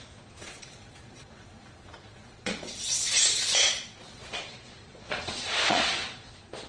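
A few faint ticks, then a short metallic rattle ending in a sharp click about three and a half seconds in, the loudest sound. After that a plywood panel slides across the perforated top of a Festool MFT worktable, a drawn-out scrape with a knock in the middle.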